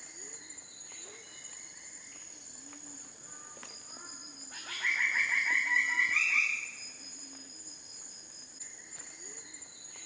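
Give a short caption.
Tropical rainforest ambience.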